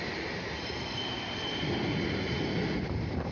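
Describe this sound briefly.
Freight train of covered Ferrywagon bogie wagons rolling past close by.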